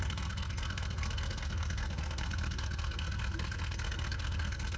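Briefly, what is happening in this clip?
MerCruiser 383 Mag stroker fuel-injected V8 marine engine running steadily on its test stand, without revving.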